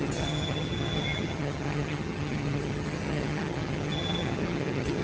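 Railway platform background: a steady low rumble of distant traffic and machinery, with a few brief high-pitched chirps and faint voices.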